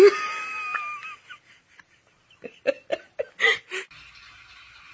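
A small toy horn held at a baby's mouth sounds one steady note for about half a second at the start, then a string of short laughs follows about two and a half seconds in.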